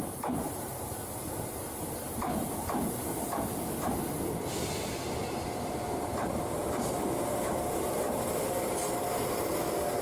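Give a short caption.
A Greater Anglia Class 321 electric multiple unit drawing slowly into a terminus platform. Its wheels click over rail joints, and a rumble swells as the carriages pass.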